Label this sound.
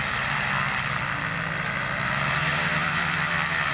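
aircraft engine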